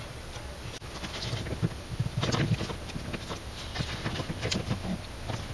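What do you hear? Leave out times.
Plastic tail-light housing of a Fiat Palio being worked by hand inside its body opening: faint rubbing and scraping with a few small plastic knocks and clicks.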